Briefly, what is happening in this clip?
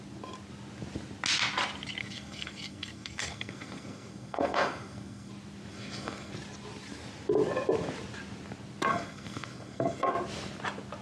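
Irregular wooden knocks and clatter as squared timbers are lifted and set down on wooden blocks, with lighter clinks of metal carpentry tools, over a faint steady hum.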